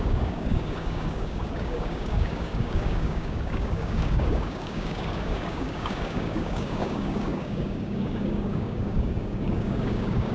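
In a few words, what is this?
ocean waves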